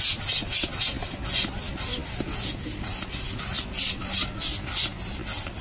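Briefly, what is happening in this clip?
Handheld plastic air pump inflating a rubber balloon.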